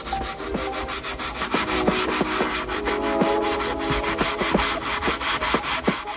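Gloved hand scrubbing foamy cleaner into a leather car seat: quick, even back-and-forth strokes, about seven a second, with short squeaks from the leather. The scrubbing stops abruptly near the end.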